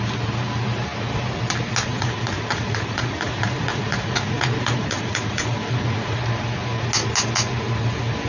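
Fingers clicking on a small plastic doll hairbrush: a run of even taps, about four a second, for a few seconds, then three louder clicks in quick succession near the end.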